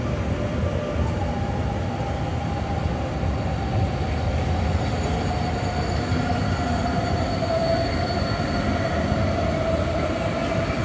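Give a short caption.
Electric trains passing over a railway bridge.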